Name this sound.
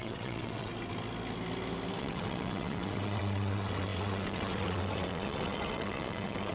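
forklift engine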